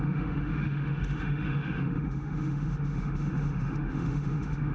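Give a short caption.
Wind rushing over the microphone of a bicycle-mounted camera at about 23 mph, a steady rumble with no letup.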